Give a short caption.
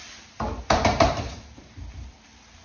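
A cooking utensil knocking and scraping in a pan of sizzling curry masala as it is stirred.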